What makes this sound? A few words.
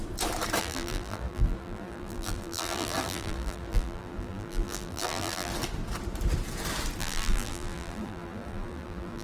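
card pack wrapper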